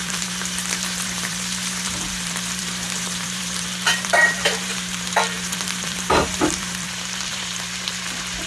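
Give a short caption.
Off-camera kitchen clatter of pots and utensils.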